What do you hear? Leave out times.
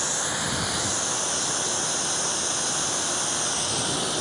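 Pressure washer spraying a high-pressure jet of water onto a mower: a loud steady hiss whose tone shifts as the spray sweeps across the machine.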